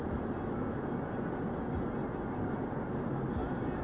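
Steady low rumble heard inside a stopped car, with no distinct events.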